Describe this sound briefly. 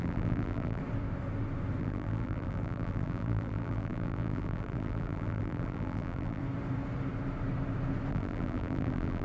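Steady low drone of a ferry's engines: a deep hum with a few held tones over an even wash of noise.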